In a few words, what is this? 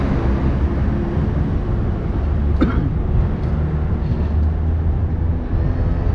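car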